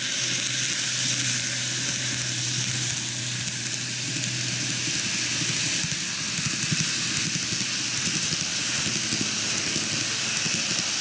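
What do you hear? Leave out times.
N-gauge model trains, JR 485 series 3000 and E653 series 1100 models, running on superelevated track: a steady hiss of wheels on the rails.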